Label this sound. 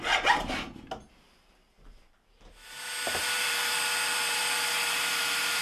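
hacksaw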